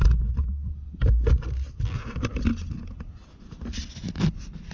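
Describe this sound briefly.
Close handling noise on a GoPro camera body.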